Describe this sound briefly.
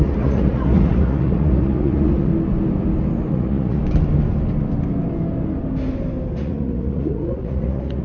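Scania L94UB single-decker bus heard from inside the cabin while driving: a steady engine and drivetrain rumble with tones that drift slowly in pitch.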